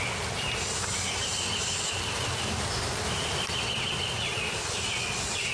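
Outdoor pond-side ambience: repeated high chirping calls from wildlife over a steady low rumble, with a single sharp click a little under three and a half seconds in.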